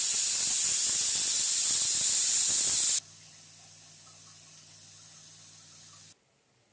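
Aluminium pressure cooker whistling: steam hisses out loudly from under the weight on the lid for about three seconds, a sign it has come up to pressure on high flame, then cuts off abruptly. A low steady hum follows.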